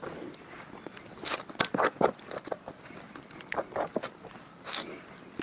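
Close-miked eating of soft chocolate mousse cake with a metal spoon: irregular wet mouth smacks and spoon clicks and scrapes.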